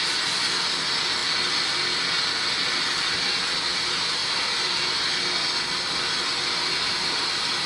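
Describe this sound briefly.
Tap water running steadily from a salon backwash sink faucet into the basin, as an even rushing hiss.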